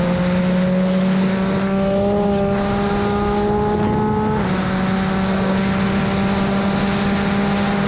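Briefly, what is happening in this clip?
Yamaha MT-09's inline-three engine running at highway speed, its note steady between a few steps up and down in pitch, with a heavy rush of wind noise underneath.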